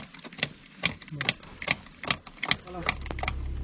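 Sharp, irregular clicks and clinks, several a second, as of metal parts being handled at a car wheel. A voice is heard briefly in the second half, and about three seconds in a low steady hum sets in.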